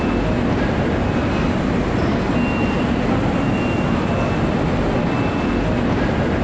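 Steady railway-station background noise, a continuous low rumble of trains and traffic, with faint brief high tones now and then.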